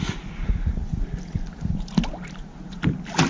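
Knocks and shuffling of a man moving in a small fishing boat and leaning over the side, with water sloshing, and a short splash near the end as a burbot is let back into the water.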